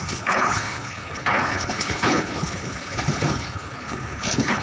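Large blocks of ice being struck and broken apart with a long pole and handled, giving about five crunching, cracking impacts at uneven intervals.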